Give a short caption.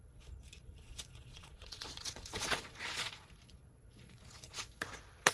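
Footsteps crunching and rustling through thick dry fallen leaves as a disc golfer steps up and runs up for a drive.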